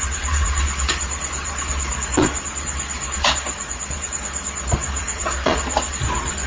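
Sharp plastic clicks of a TV back cover's locking clips being prised loose, a few at uneven intervals with the loudest about two, three and five seconds in. A steady high, finely pulsing chirring runs underneath.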